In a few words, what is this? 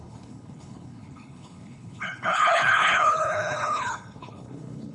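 rooster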